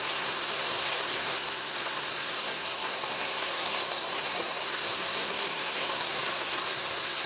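Small Honda single-cylinder petrol engine running steadily, belt-driving a car air-conditioning wobble-plate compressor that is pumping air. The engine's note changes slightly about five and a half seconds in.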